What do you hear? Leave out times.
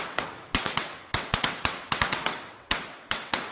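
Firecrackers going off on the ground in rapid, unbroken strings of sharp pops and crackles, in irregular clusters with a few brief lulls.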